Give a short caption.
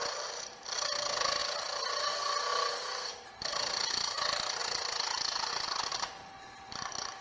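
Small wood lathe spinning a mesquite duck-call blank on a mandrel while a turning tool cuts it. A faint steady motor whine comes on first.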